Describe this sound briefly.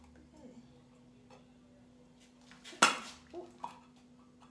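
A metal shoe-polish tin is handled and its lid opened: faint taps and scrapes.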